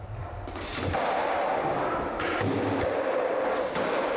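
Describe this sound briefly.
Skateboard wheels rolling over a bare concrete floor, with several sharp clacks of the board popping and landing on and around a low ledge box.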